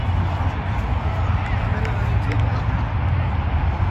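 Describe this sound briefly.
Open-air ambience at a sports field.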